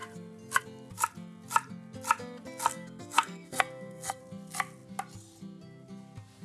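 Chef's knife chopping fresh dill on an end-grain wooden cutting board, the blade knocking on the wood about twice a second, about a dozen strokes, stopping about five seconds in.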